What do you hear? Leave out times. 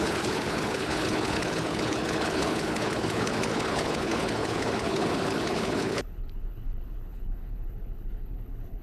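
Nexat combine harvester running in canola: a steady mechanical drone of engine, header and threshing drive, with several steady hums through it. The sound changes abruptly a few times.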